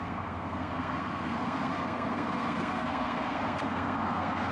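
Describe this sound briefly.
A motor vehicle running nearby: a steady low engine hum under a steady rushing noise, with two faint clicks.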